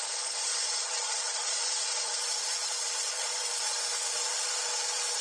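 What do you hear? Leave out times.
A kitchen appliance running with a steady hum and a held mid-pitched tone over a hiss, with a few light clicks from utensils.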